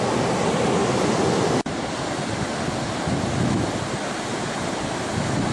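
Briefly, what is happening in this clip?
Ocean surf: waves breaking and washing in a steady rush of noise.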